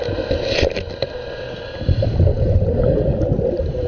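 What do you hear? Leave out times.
A steady mechanical hum heard underwater, with low rumbling and water noise under it, during hull cleaning.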